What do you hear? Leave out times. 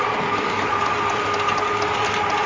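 H0 model of a Lufthansa Airport Express BR 403 electric multiple unit running on model track: a steady electric whine in two tones over a soft running hiss with faint clicks.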